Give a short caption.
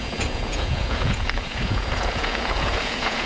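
Trek Roscoe 8 mountain bike ridden over a dirt trail: continuous rattling ride noise from tyres and bike.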